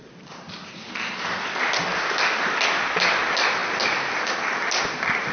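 Congregation applauding: the clapping swells over the first couple of seconds, holds steady with a few sharper individual claps standing out, and eases slightly near the end.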